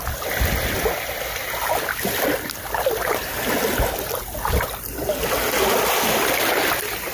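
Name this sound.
waves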